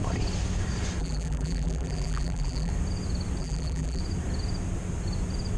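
Insects chirping: short pulsed chirps of a few quick clicks each, repeating steadily about two to three times a second, over a faint low hum.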